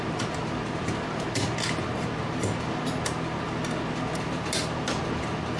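Needle-nose pliers and metal connectors clicking and scraping against the radio's steel chassis as wires are unplugged from the tuning unit: a handful of scattered sharp metallic clicks, loudest about one and a half and four and a half seconds in. Under them runs the steady hum of a fan, the large workshop heater, which is still running.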